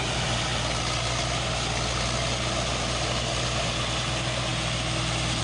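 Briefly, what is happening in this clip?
Tracked rice combine harvester's engine and machinery running steadily at close range while it cuts standing rice, a continuous low hum with no change in speed.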